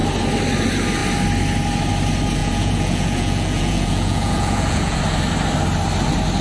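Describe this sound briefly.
Fiat 480 diesel tractor engine and the wheat thresher it drives, running steadily under load as sheaves are fed into the threshing drum: a continuous heavy drone.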